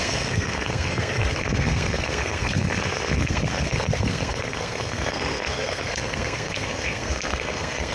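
Eating sounds: chewing through the first half, then a few sharp clicks of chopsticks against a small glass bowl.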